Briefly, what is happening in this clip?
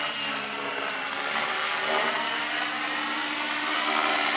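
Align T-Rex 550E electric RC helicopter in flight: the whine of its motor and rotor blades, rising and falling in pitch as it manoeuvres.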